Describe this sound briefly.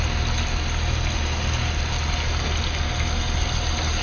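Warm water pouring steadily from a plastic jug onto dry Jiffy peat pellets in a concrete mixing tub: a continuous splashing hiss over a low steady hum.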